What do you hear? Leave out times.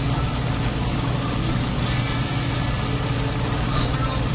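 Chicken and onions simmering in sauce in a frying pan: a steady bubbling hiss over a low, even hum.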